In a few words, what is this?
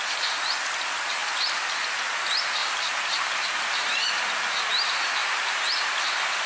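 chirps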